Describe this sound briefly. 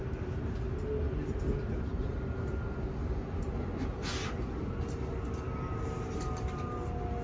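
Transilien Line L electric commuter train running, heard from inside the passenger car: a steady low rumble with a constant hum.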